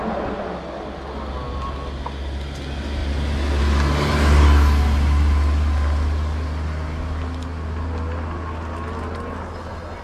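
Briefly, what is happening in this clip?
Road traffic.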